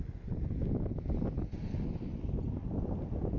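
Wind buffeting the microphone, a loud, uneven low rumble.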